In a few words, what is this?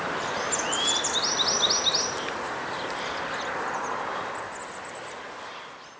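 birdsong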